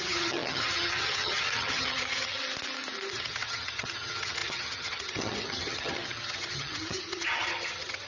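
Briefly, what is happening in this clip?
Gasless flux-core MIG welding on a steel bar: the welding arc runs with a steady noisy hiss, broken by a few sharp clicks.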